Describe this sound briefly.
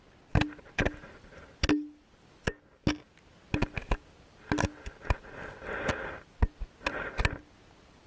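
Underwater GoPro in its waterproof housing, dangling on a string, knocking and bumping, heard from inside the case.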